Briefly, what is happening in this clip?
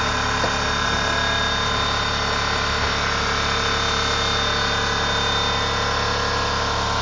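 Air compressor running steadily, a hum with several held whining tones. A few short knocks come from the driveshaft being handled on the bench.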